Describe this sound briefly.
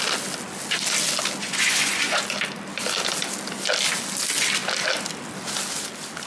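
A plastic bag worn as a glove crinkling and rustling while baked cookies are scooped and clatter into a clear plastic jar, in repeated bursts of crackly rustling and small clicks over a low steady hum.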